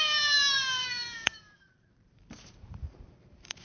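A high, drawn-out tone sliding slowly down in pitch, cut off by a sharp click about one and a half seconds in. Faint rustling and small clicks follow as paper cutouts are handled.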